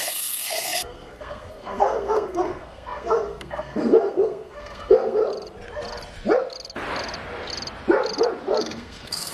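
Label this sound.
cricket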